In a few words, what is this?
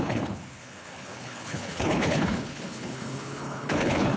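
machine gun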